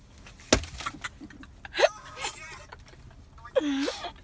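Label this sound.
handling noise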